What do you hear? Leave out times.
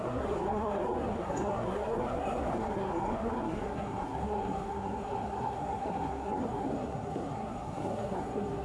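Singapore MRT train running, heard inside the carriage.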